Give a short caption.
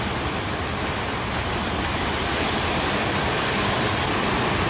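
Rough sea surf: waves breaking and washing on the shore in a continuous wash of noise that swells louder several times as bigger breakers come in.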